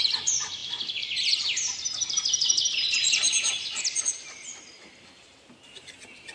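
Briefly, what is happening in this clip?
A small hammer tapping rapidly on a chasing punch, engraving thin copper sheet.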